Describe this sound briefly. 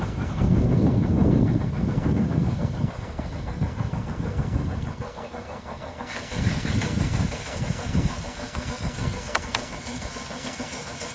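5/8-scale Wood Brothers 22/70 steam traction engine working.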